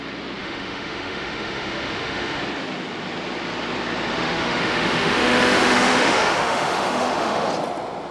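Peterbilt 379 semi-truck with a 500 hp Cat C15 Acert diesel, pulling a container trailer, drives past: the engine note and tyre noise build as it approaches, are loudest about five and a half seconds in as it goes by, then fade as it moves away.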